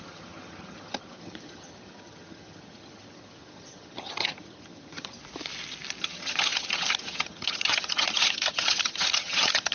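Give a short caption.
Plastic food packet crinkling as it is handled and its contents shaken out over a pan, in two spells of dense crackling.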